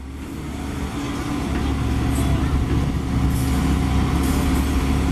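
Komatsu PC130 hydraulic excavator's four-cylinder diesel engine running steadily under load while it digs and loads soil, a constant low hum under the engine sound. A sharp click near the end.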